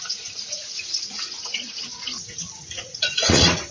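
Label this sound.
frying onions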